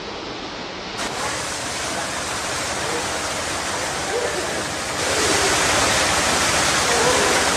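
Water pouring steadily from a swimming pool's wall waterfall feature into the pool, with a swimmer splashing; the rushing gets louder about five seconds in.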